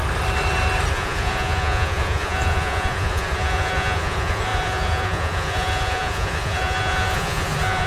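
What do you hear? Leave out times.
Heavy diesel earth-moving machines running.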